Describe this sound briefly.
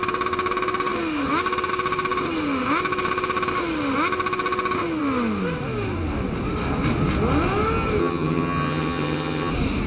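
A group of sport motorcycles idling with a low rumble.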